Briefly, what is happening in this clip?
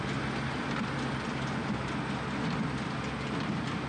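A tractor engine runs steadily under load, pulling a small square baler that knocks and rattles as it picks up and packs hay into bales.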